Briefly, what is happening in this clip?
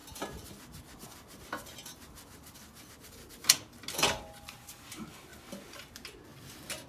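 Metal clinks, knocks and rubbing as the exhaust pipes and catalytic converter are handled and worked loose.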